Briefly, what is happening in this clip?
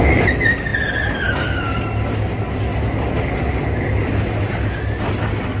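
EMD FP7 diesel locomotive, a 16-cylinder EMD 567 engine, passing slowly at close range.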